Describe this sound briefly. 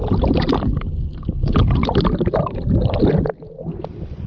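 Water sloshing and gurgling against the camera as it is dipped into the sea from the side of a boat. Irregular knocks and bumps of handling run over a low rumble.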